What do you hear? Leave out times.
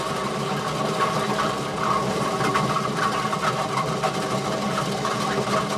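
Vermeer T655 Commander 3 rockwheel trencher cutting a narrow trench in hard rock: a loud, steady machine drone with a dense crackle of cutting.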